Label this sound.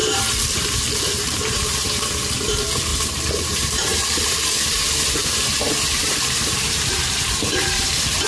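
frying onions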